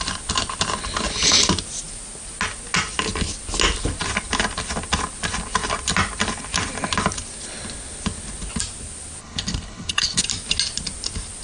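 Irregular small clicks and ticks of a precision screwdriver working screws out of an opened hard disk drive by the head arm, with a few sharper metal taps.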